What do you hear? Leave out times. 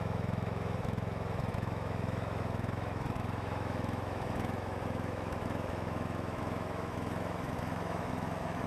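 Castelgarden lawn tractor's small engine running steadily at an even speed.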